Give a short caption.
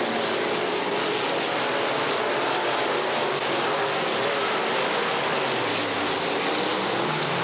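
Several dirt late model race cars' V8 engines running at racing speed on a dirt oval, their overlapping pitches sliding down and back up again and again as the cars lap.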